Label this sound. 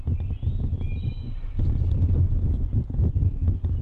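wild turkey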